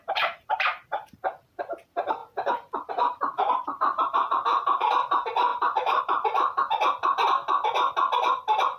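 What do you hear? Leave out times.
Chukar partridge calling: a long series of short, rapidly repeated notes.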